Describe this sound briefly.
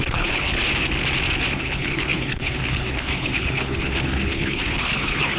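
Johnson 150 outboard motor running at speed, with the rush of the wake and spray.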